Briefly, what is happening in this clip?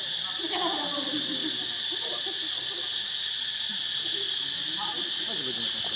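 Steady, high-pitched chorus of insects buzzing without a break.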